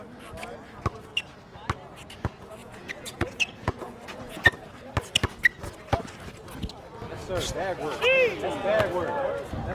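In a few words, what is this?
basketball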